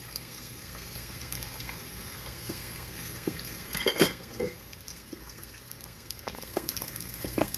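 Hot oil sizzling steadily as chopped garlic fries in a wok. A silicone spatula knocks and scrapes on the pan once about four seconds in, the loudest sound, with a few lighter taps later.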